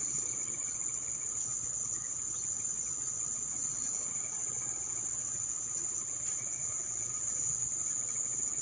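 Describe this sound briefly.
Steady, high-pitched chorus of insects calling in the forest, a continuous shrill drone with no break, and fainter lower-pitched insect lines beneath it.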